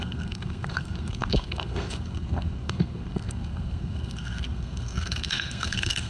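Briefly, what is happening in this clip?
A beagle chewing and crunching a raw carrot: irregular crunches with quieter chewing between them.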